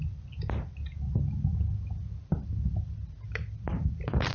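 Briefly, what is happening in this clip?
Cat eating dry kibble: irregular sharp crunches and clicks as it bites and chews the pellets.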